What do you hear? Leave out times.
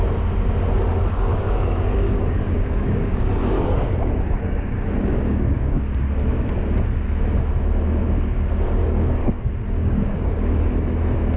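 Motorcycle ridden along a road in traffic: its engine running steadily under road noise and wind on the microphone.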